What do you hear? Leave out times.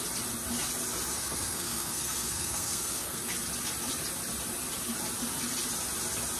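Kitchen faucet running steadily into the sink while raw chicken pieces are rinsed under it.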